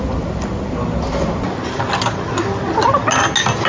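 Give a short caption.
Eating utensils clicking against a ceramic bowl and the table.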